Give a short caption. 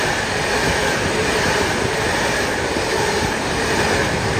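A train passing at speed.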